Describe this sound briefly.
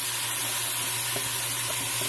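Chopped onion frying in hot oil in a pressure cooker: a steady sizzle as crushed garlic-ginger goes in, with a few knocks of a wooden spatula stirring.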